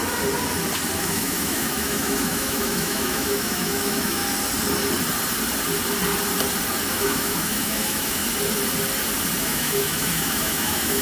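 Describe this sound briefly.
Wontons deep-frying in a pot of oil: a steady sizzle and bubbling.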